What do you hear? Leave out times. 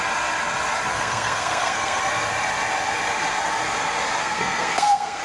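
Saddle-tank steam locomotive letting off steam: a loud, steady hiss throughout.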